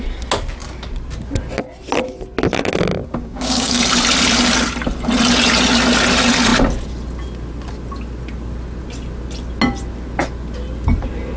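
Water running from a tap into a bowl for about three seconds, stopping briefly partway, as a bowl of soapy water is filled. Scattered light clicks and knocks come before and after.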